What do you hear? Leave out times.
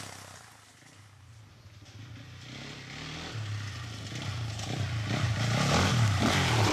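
Enduro dirt bike engines revving up and down in quick bursts as bikes are ridden over the course.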